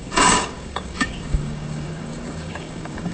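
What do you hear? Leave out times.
A hammer strikes a steel punch to drive rivets out of an Ashok Leyland bus brake shoe. It gives sharp metallic clinks with a short ringing ping, in irregular groups of one to three blows.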